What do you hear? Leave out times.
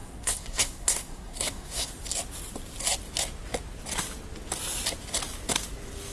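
A knife cutting into the base of a young bamboo shoot: an irregular string of crisp, short cuts and snicks with quiet gaps between them.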